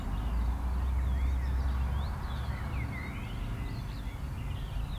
Soundscapes > Nature
20250611 6h Marata de matí
Recording of a dawn ambience in Marata, right where I used to live. That day I woke up early to capture morning sounds including a relatively quiet dawn chorus, but which includes multiple species. Shortly after the recording was made, I moved into a new place, so I wanted to get the recording done before I left. The recording was made on 11/6/2025, at around 6h.
Marata, spring, dawn-chorus, dawn, ambience, field-recording, birds, nature